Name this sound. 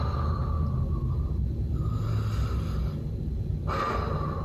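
breathing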